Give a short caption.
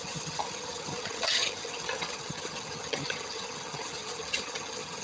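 A wooden spoon stirring chicken feet in a stainless steel pan, with scattered knocks and clicks of the spoon against the pan.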